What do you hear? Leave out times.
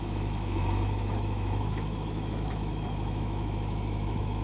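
JCB backhoe loader's diesel engine running steadily with a low drone as the machine works through the shallow pond.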